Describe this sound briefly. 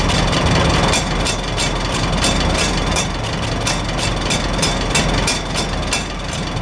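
Farmall Super H's four-cylinder gasoline engine idling steadily, heard at the exhaust stack, with the stack's hinged rain-cap flapper tapping and rattling on the pipe in a rapid, even string of sharp clicks as the exhaust pulses lift it.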